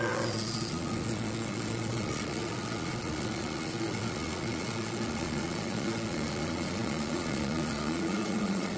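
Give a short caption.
Bandsaw running, its blade cutting a curved profile through a block of Nargusta hardwood over a steady motor hum.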